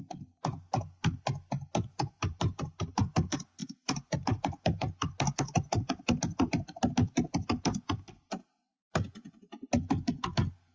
tecleo - keyboard
keyboard teclas tecleo
teclas, keyboard, tecleo